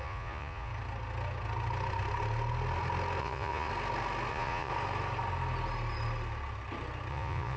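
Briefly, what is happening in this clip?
JCB 3DX backhoe loader's diesel engine running.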